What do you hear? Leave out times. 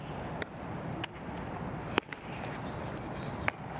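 Baseballs landing in leather gloves during a game of catch.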